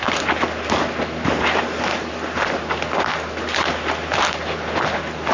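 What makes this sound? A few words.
footsteps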